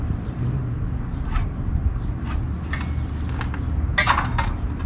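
Tape measure and pencil handled on weathered wooden fence boards while measuring and marking: scattered light taps and scrapes, with a short cluster of clicks about four seconds in, over a steady low rumble.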